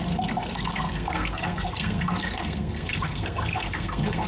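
Water splashing and trickling in a stainless steel sink as a raw blue swimming crab is rinsed and cleaned by hand, with many small irregular wet clicks from the shell being handled.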